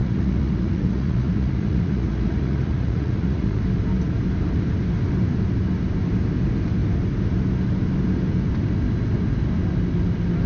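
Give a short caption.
Steady low rumble of cabin noise from engines and airflow inside a Boeing 737-800 in flight.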